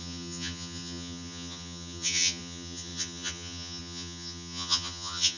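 Several sharp clicks and taps of small objects being handled at a table over a low steady background hiss. They come as a quick cluster about two seconds in, then single taps, and two more near the end.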